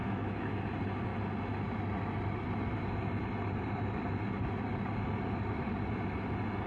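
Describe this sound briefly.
Brazing torch flame rushing steadily as it heats a copper refrigerant-line joint on a dead air-conditioner compressor until the braze melts, to unsolder the line.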